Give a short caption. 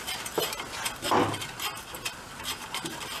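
A small metal wrench clinking and tapping against the bolts and steel brake cover of a VéloSolex moped's front brake as the cover is worked loose: irregular metallic clicks and clinks, a few sharper than the rest.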